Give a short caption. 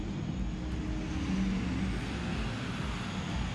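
Engine of a lifted Ford Super Duty dually pickup truck running as the truck drives slowly by, a steady low drone.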